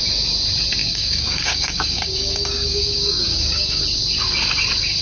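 Steady insect chorus, a constant high-pitched buzz, with a few faint clicks.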